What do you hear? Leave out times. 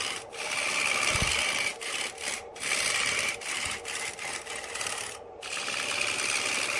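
Turning tool cutting into a large spinning wooden blank on a wood lathe: a steady rasping hiss of shavings peeling off, broken again and again by brief gaps as the tool lifts away.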